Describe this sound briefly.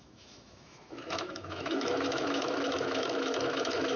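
Domestic sewing machine stitching a quarter-inch seam through two layers of cotton fabric.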